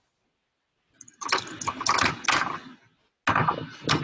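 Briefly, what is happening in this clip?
Computer keyboard typing.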